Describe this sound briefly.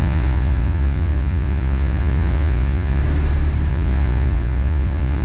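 A Beechcraft Musketeer's piston engine and propeller drone steadily, heard inside the cabin in flight with a rush of air.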